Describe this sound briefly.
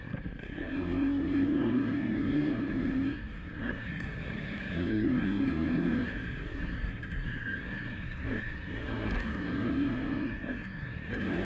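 KTM motocross bike engine under hard riding, revving up and backing off again and again.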